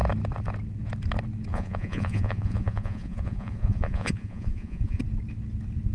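Steady low hum of the fishing boat's machinery, with irregular sharp clicks and knocks of gear being handled on deck throughout.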